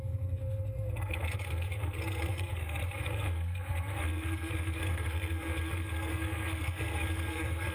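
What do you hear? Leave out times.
Combine harvester and its corn head running, a loud, steady low drone heard up close at the header.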